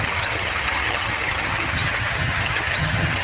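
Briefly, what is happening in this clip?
Shallow, clear stream running steadily over gravel and stones, an even rush of flowing water.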